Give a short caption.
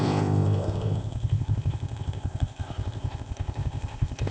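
Arctic Cat 450 XC ATV's single-cylinder engine idling with an even putter.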